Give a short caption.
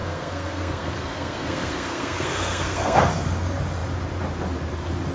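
Large hydraulic mining excavator's diesel engine running steadily under load while digging, with a deep steady hum.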